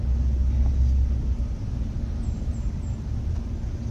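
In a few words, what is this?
traffic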